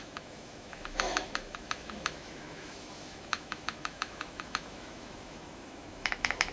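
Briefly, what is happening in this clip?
Mechanical keyboard with lubed KTT Kang White v2 linear switches, a Poron plate foam and switch pads, being typed on in bursts of rapid keystrokes.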